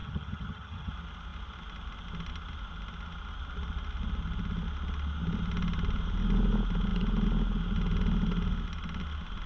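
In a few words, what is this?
truck engine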